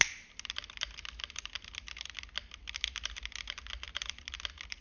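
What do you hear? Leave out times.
Typing on a modded Monsgeek M1 aluminium mechanical keyboard: a steady run of key clacks with a few louder strikes and a couple of short pauses.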